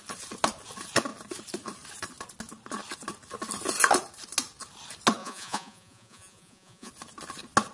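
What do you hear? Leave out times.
Utensils clinking and scraping against a bowl while poori dough is mixed.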